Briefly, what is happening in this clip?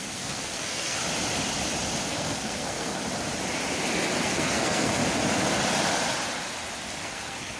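Small sea waves breaking and washing up a sandy beach.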